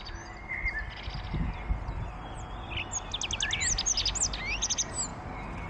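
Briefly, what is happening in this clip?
Garden birds chirping and singing in short trills and calls.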